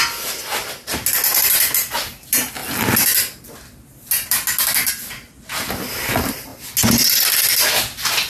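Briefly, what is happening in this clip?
Torque wrench ratcheting in a series of short strokes with pauses between, as a front brake caliper bracket bolt is tightened toward 190 ft-lb.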